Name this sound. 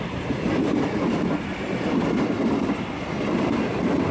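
passing train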